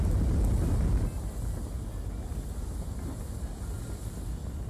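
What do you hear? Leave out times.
Low rumbling noise of the descent stage's rocket thrusters firing as the lander hovers.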